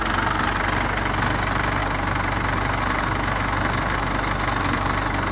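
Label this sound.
diesel engine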